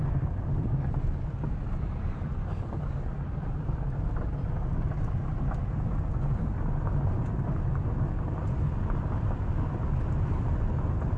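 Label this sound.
car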